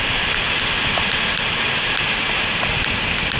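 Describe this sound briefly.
Floodwater rushing steadily over a spillway.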